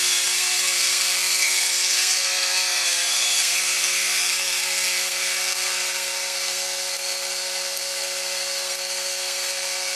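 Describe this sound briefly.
Kubota compact tractor's diesel engine running at a steady speed.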